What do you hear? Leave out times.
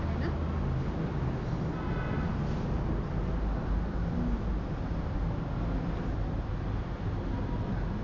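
Road traffic rumbling steadily.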